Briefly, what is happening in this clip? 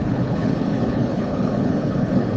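Road and engine noise of a car driving at highway speed, heard from inside the cabin through a dashcam microphone.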